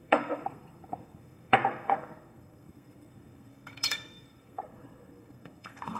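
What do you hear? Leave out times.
Glasses and a plastic blender cup knocked and set down on a kitchen counter: about six separate sharp knocks and clinks.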